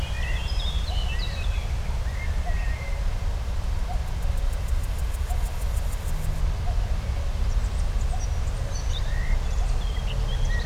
Berlin, Buch, Mittelbruch / Torfstich - wetland, nature reserve
16:00 Berlin, Buch, Mittelbruch / Torfstich 1